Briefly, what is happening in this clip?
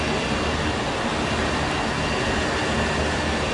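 Outdoor packaged air-conditioning unit running in cooling mode with its service panels open: a steady, loud mechanical hum and whir from the compressors and fan, with a few faint clicks.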